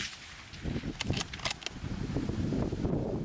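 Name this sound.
rifle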